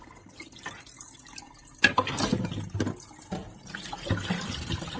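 Water dripping and draining from rinsed canned fruit cocktail in a stainless steel sink. About two seconds in it turns louder, with irregular clattering and splashing as the metal strainer of fruit is handled.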